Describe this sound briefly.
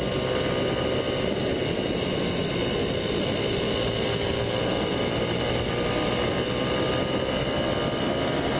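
Kawasaki KLX250SF's single-cylinder engine through a Muzzy aftermarket exhaust, pulling along at road speed with a steady rush of wind.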